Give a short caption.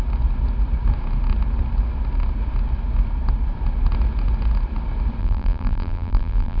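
Wind rushing over a GoPro mounted low beside the front wheel of a moving car, with a steady deep road and tyre rumble from its Michelin Primacy MXM4 tyres and scattered light ticks from the road surface.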